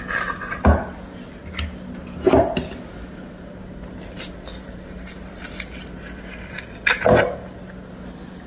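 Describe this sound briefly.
A metal spoon scooping soft avocado flesh from the skin into a plastic blender jar, with four sharp knocks as the spoon and the avocado hit the jar. The third knock is the loudest.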